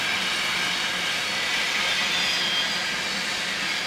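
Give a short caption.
Freight train of flatcars carrying trash containers rolling past, a steady noise of steel wheels on rail.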